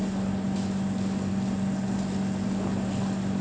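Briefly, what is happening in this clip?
Electric water pump motor humming steadily, pumping water through a hose into the pool.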